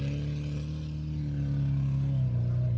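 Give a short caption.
Lada Niva's engine revving hard under load as the 4x4 drives through loose sand.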